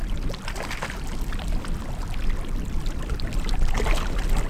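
Gusty wind buffeting the microphone, with small waves lapping and splashing against shoreline rocks.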